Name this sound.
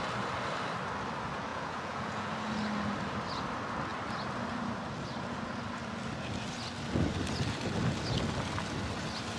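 vehicle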